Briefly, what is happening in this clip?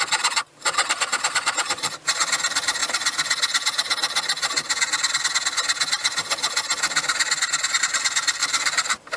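A hand tool worked on wood, rasping with rapid, regular back-and-forth strokes and stopping briefly several times.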